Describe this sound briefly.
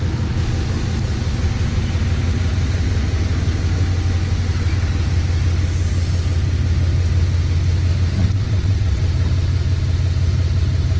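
GE diesel-electric shunting locomotive GEK 4011 running close by, its diesel engine giving a steady, loud low hum.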